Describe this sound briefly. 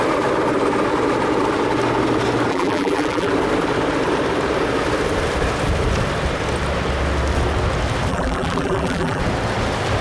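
A long train of G scale model tank cars rolling over outdoor track.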